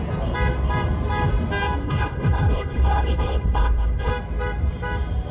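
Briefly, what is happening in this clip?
Car horns honking over and over in short and held blasts, several at once, over traffic rumble: celebratory honking in a city street.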